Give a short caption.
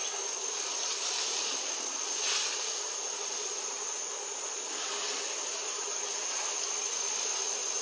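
Steady high-pitched insect drone in forest ambience, over a light hiss.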